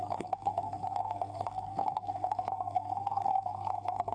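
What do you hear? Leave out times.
Aquarium air pump and bubbles heard underwater inside the tank: a steady low hum with a wavering bubbling wash over it. A few sharp clicks break through.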